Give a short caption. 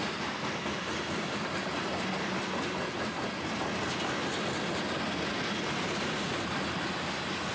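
Covered hopper cars of a freight train rolling past, the steady rumble and clatter of steel wheels on the rails.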